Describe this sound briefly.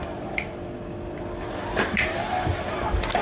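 Plastic model-kit runners clicking and clacking against each other and the box as they are handled, a few scattered clicks.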